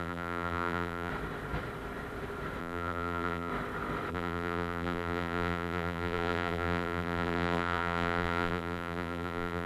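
Motorcycle riding along a road, heard from a camera mounted on the bike: engine running with wind and road noise, getting louder for a couple of seconds in the second half.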